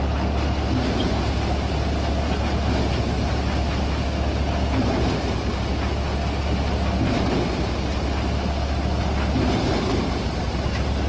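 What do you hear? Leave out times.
Dashmesh paddy thresher running, driven by a Sonalika DI-47 RX tractor's 47 hp, 3200 cc engine, with a loud, steady drone and low hum.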